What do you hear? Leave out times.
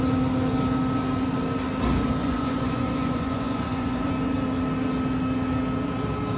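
Sledge Hammer spinning ride running empty on a test cycle, its drive machinery giving a steady hum with a higher whine over a low rumble, the pitch holding level.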